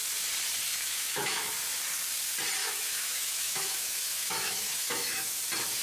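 Tater tots and frozen peppers and onions sizzling steadily on a hot flat-top griddle while a metal spatula scrapes and turns them, a scrape about every second.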